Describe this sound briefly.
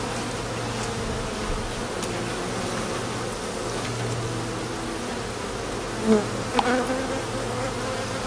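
Honeybee colony buzzing steadily in an open hive, with a few short knocks and clicks.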